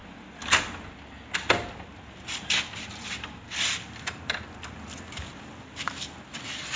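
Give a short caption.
Irregular clicks, light knocks and rustling from handling.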